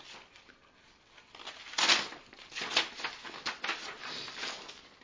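A sheet of paper rustling and being sliced by a freshly sharpened broadhead blade in a few short, crisp strokes, the loudest about two seconds in. This is a paper-cut test of the edge's sharpness.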